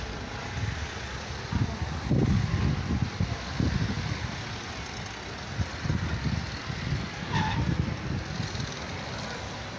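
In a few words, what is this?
street ambience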